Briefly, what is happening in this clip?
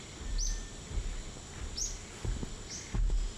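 Outdoor ambience: a steady high insect drone.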